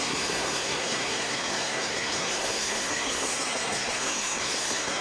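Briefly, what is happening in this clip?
Union Pacific double-stack intermodal freight cars rolling past close by: a steady rumble and clatter of steel wheels on rail, with brief thin high squeals from the wheels.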